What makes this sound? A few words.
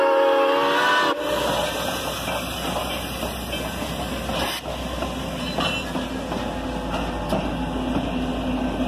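steam locomotive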